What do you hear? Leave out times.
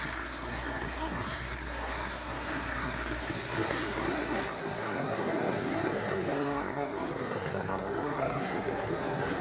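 Cessna 172R's propeller engine running steadily at low taxiing power.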